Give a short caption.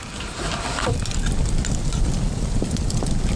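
Open wood fire crackling, with scattered sharp pops over a steady low rumble.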